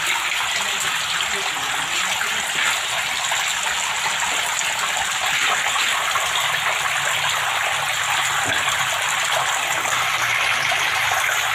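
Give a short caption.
Water running down a corrugated cellulose evaporative cooling pad, a steady trickling rush, as the pad's water flow is tested.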